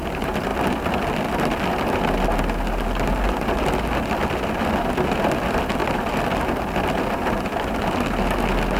Was hoping to make loads of amazing recordings outside today but the British Summer was against me!